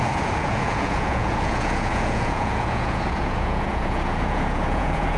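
DAF XF tractor unit's diesel engine running at low revs as the articulated truck creeps past at walking pace, a steady low rumble that grows louder near the end as the truck comes closer.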